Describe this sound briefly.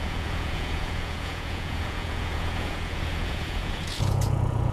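Motorcycle engine running under way.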